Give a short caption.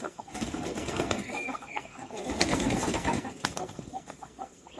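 Backyard ducks and chickens: wings flapping in loud bursts a few times, between scattered short high chirps and soft clucking from the flock.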